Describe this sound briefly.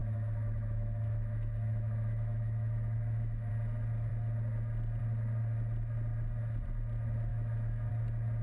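Suzuki GSR750's inline-four engine running steadily under way.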